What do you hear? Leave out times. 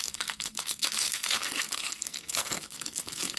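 Foil wrapper of a 2009 Topps Kickoff football card pack being torn open and crinkled by hand.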